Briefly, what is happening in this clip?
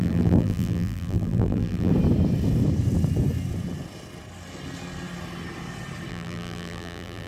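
Engine of a zero-turn riding lawn mower running steadily under load as it cuts grass, with irregular low rumbles.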